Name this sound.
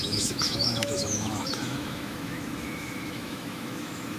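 bird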